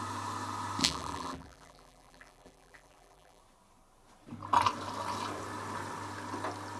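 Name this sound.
washing machine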